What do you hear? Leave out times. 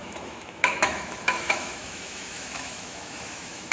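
Bolt of an insulation piercing connector being tightened with a wrench.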